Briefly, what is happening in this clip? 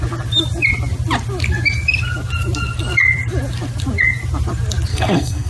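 Baby monkeys giving short, high-pitched chirps and squeaks, about a dozen scattered through, over a low steady hum.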